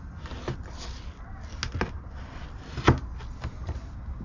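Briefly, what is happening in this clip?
Fillet knife cutting through a striped bass's rib bones on a plastic cooler lid, with scattered clicks and knocks of the blade.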